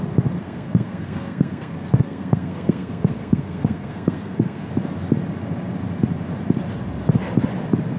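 Typing on an iPad's touchscreen keyboard: irregular taps on the glass, about two to three a second.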